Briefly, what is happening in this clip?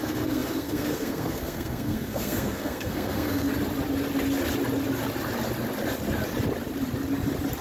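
A salmon troller's engine running with a steady low hum, with water churning and splashing against the hull and wind on the microphone.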